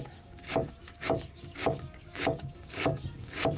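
Chinese cleaver slicing through red pepper and then red onion onto a wooden chopping board, a steady chop about twice a second. The chopping stops shortly before the end.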